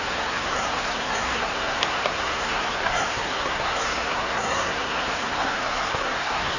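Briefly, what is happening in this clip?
Steady outdoor ambience: an even hiss, like moving water or wind in foliage.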